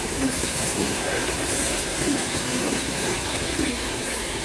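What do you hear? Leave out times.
Loaded freight train of open-top gondola wagons rolling past close by: a steady rumble and clatter of steel wheels on the rails that holds even throughout.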